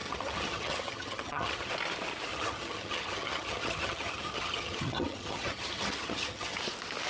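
Irregular patter, scrapes and knocks of dry concrete mix being poured and worked in around the base of a wooden post, with two sharper knocks, one about a second in and one about four and a half seconds in.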